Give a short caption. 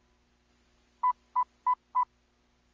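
Morse code sent as a beeping tone: short dots and longer dashes in groups, with pauses between letters and words.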